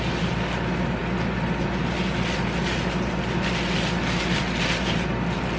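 Steady background hum and hiss, with faint crinkling of plastic wrap being pulled off a camera kit lens about three and a half to four and a half seconds in.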